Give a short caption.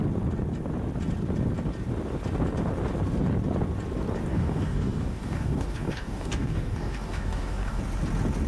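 Vehicle driving along an unpaved dirt road, heard from inside the cab: a steady low rumble of engine and tyres on the rough surface, with occasional knocks and rattles over bumps.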